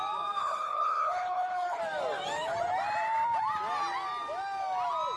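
Riders on a swinging boat fairground ride, children and adults together, screaming and whooping in many overlapping long cries that rise and fall in pitch.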